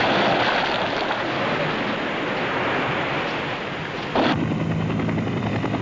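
Rushing wind and sea noise over a ship's deck. Just past halfway it cuts abruptly to a helicopter's fast, steady rotor chop over a low engine hum.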